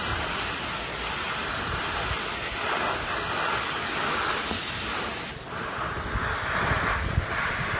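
Aerosol spray can hissing steadily as it sprays nitrocellulose lacquer for a gloss coat.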